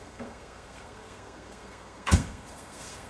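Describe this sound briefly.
Floor tile being set onto a mortar bed on a fireplace hearth: faint scraping and shuffling as it is pressed into place.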